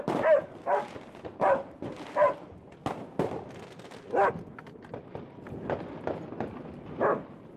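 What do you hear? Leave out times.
Excited dog barking and yelping, about a dozen short calls at irregular intervals, with a few faint sharp pops between them.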